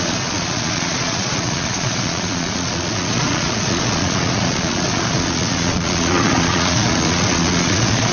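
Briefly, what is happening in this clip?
Tropical cyclone wind and very heavy rain: a loud, steady rush of storm noise.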